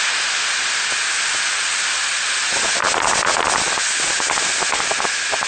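Steady hiss, with a quick run of sharp crackles about two and a half seconds in and scattered single clicks after it.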